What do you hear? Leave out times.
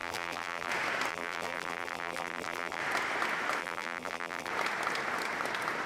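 An audience applauding in a high-vaulted church.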